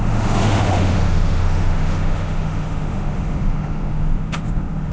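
Pickup truck's engine and road noise heard from inside the cab while driving, a steady low hum. About half a second in, an oncoming truck passes with a brief rising and falling whoosh. There is a short click near the end.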